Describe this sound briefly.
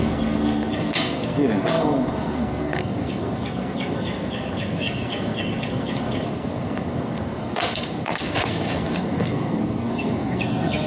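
Songbirds trilling repeatedly in woodland, with a few scattered sharp knocks.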